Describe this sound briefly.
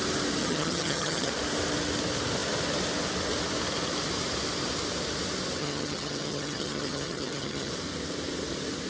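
Kubota SVL97-2 compact track loader's diesel engine running steadily, its pitch wavering slightly.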